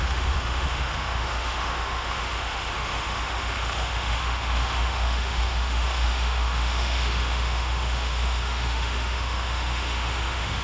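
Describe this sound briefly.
Modified 16 hp John Deere 1032 snowblower running steadily under load while blowing snow, heard from a distance as a continuous engine hum.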